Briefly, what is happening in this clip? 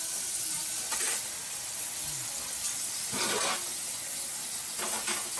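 Battered shrimp deep-frying in a pan of hot oil, a steady sizzle.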